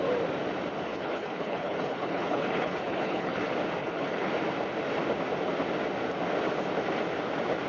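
Steady rumble of a moving vehicle heard from on board: an even, unbroken travel noise with no distinct knocks or changes.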